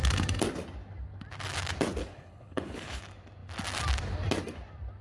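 Fireworks display: aerial shells bursting with several sharp bangs, between stretches of crackling from the glittering stars.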